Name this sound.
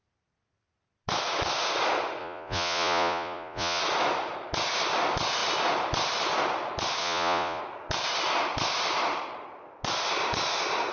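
handgun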